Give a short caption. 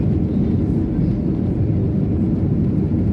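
Airliner jet engines and rushing air during the climb-out just after takeoff, heard inside the passenger cabin as a steady, loud, low rumble.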